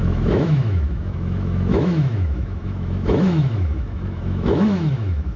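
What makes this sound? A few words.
motorcycle engine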